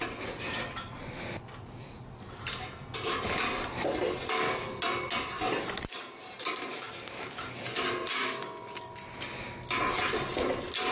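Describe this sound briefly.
Steel tie wire scraping and clicking against rebar, with pliers clinking on the bars and wire as a rebar tie is wrapped, twisted and snapped tight. Many sharp metallic clicks and clinks in quick runs, with a few short pauses.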